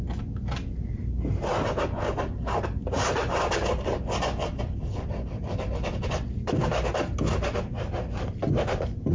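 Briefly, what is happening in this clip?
Palette knife dragging thick oil paint across a canvas: short scraping strokes in runs, with brief pauses between them.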